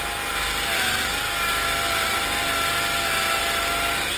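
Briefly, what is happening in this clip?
Engine of a 1974 Cushman Trackster tracked marsh vehicle running while it is driven, its pitch stepping up and down several times as the throttle changes.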